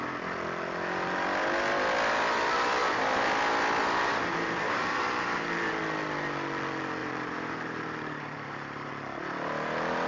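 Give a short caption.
Matchless G50 single-cylinder four-stroke racing engine at full race pace, the revs climbing hard and falling away again several times as it accelerates along the straights and slows for the corners.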